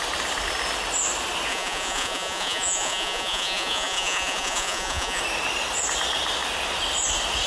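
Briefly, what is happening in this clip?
Outdoor ambience by a flock of mallards: scattered short duck calls over a steady background hiss.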